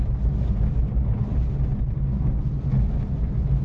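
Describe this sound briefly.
A car driving on a wet road, heard from inside the cabin: a loud, steady low rumble of engine and tyre noise.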